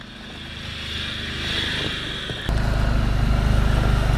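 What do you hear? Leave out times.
Land Rover Defender's engine running off-road.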